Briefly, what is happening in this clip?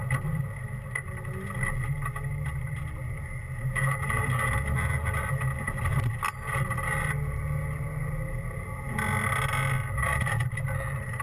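Off-road 4x4's engine running at low revs as it crawls over rough trail, its note rising and falling with the throttle, heard from inside the open cab. Scattered knocks and rattles come from the vehicle working over the ground.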